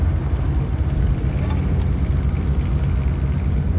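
Diesel engine of a SealMaster Crack Pro mastic melter-applicator running steadily while hot mastic is dispensed: an even, low rumble with no change in speed.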